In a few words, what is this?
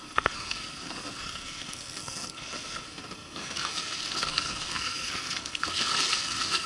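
river water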